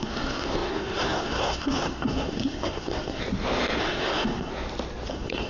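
Knife blades cutting and scraping at the leather sole and heel of a worn cowboy boot during sole removal: uneven scraping with scattered small clicks, and two sharp clicks near the end.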